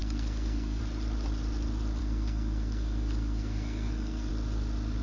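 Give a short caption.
Outboard motor of a boat pacing a rowing single running steadily at a constant, low, even hum.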